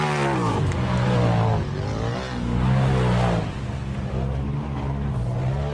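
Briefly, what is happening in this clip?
Polaris RZR side-by-side's engine being driven hard, heard from inside the cab.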